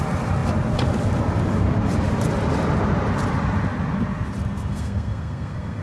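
Steady low rumble, with a couple of sharp clicks and some scraping as a plug insertion tool is forced into the puncture of an ATV tire.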